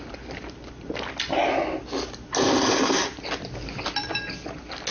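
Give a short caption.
Two loud slurps of instant ramen noodles.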